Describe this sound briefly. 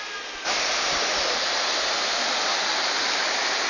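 Steady rushing noise of a rocky mountain river.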